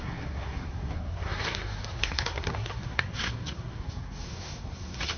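Paper rustling and crinkling in short, irregular rustles as a paper slip is handled and slid across a counter, over a low steady room hum.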